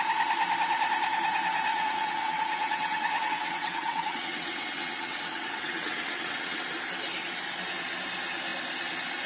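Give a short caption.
Cordless drill running steadily, spinning a glass hole saw bit that is cutting a hole in the side of a glass jar through a plastic guide plate.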